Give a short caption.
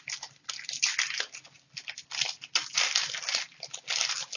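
Wrapper of a Panini Prime hockey card pack crinkling and tearing as it is unwrapped by hand.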